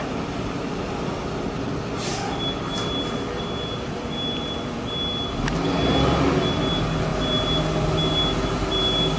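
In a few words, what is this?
mobile crane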